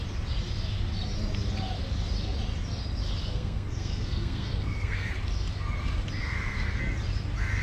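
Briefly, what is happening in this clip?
Birds calling in short, high calls repeated at irregular intervals, over a steady low rumble of outdoor ambience.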